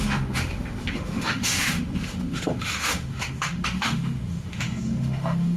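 A German shepherd making low sounds while being held and restrained, with scuffling and a run of sharp clicks and knocks.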